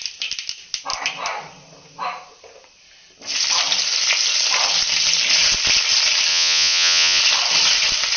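Mustard seeds spluttering and crackling in hot oil with dried red chilli and bay leaves. About three seconds in, a sudden loud sizzle starts as cauliflower florets go into the hot oil and begin frying. A dog barks a few times in the first half.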